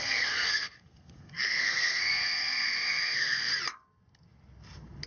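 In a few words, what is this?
cordless drill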